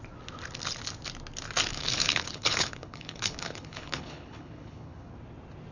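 Wrapper of a Bowman Chrome baseball card pack being torn open and crinkled by hand: a faint run of crackles and tearing lasting about four seconds, then stopping.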